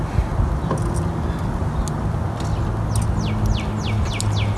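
A songbird singing a run of quick falling notes, several a second, starting about three seconds in, over a steady low outdoor hum, with a few faint clicks.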